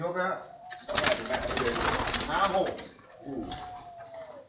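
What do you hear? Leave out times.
Spotted doves cooing.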